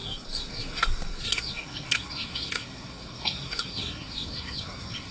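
Chicks peeping over and over in short, high, falling cheeps. A steady thin high tone runs underneath, and a few sharp clicks come through, the loudest about a second in.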